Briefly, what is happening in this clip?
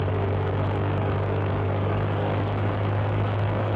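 Honda Cub's small single-cylinder four-stroke engine running under way on a winding road, with a steady hiss of wind and road noise.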